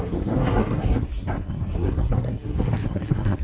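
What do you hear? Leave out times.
Wind buffeting the microphone in gusts, over the wash of small surf breaking on the beach.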